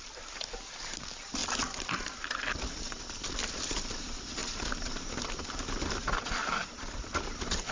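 Mountain bike rolling down a dirt singletrack: tyres on the ground and the bike rattling with many small knocks over roots and bumps, under a steady rumble of wind on the microphone.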